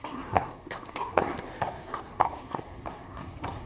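Hooves of a two-year-old Thoroughbred filly, a Garswood filly, clip-clopping on tarmac at a walk, about three hoofbeats a second.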